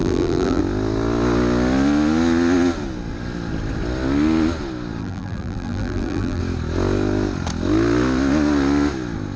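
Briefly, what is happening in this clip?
Dirt bike engine revving up and falling back over and over as the throttle is worked along the trail, with occasional short clatter from the bike over rough ground.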